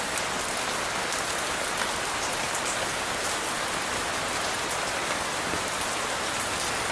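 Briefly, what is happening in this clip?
Steady rain falling, with a constant hiss and scattered drops ticking.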